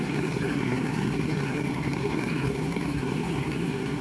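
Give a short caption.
Kubota RT120 single-cylinder diesel engine on a two-wheel walking tractor, chugging steadily under load as it drags a levelling board through paddy mud. It fades gradually as the tractor moves away.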